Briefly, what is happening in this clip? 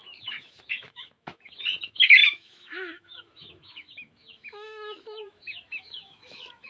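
Domestic chickens clucking and chirping.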